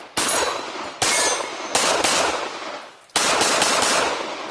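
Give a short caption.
Handgun fired rapidly.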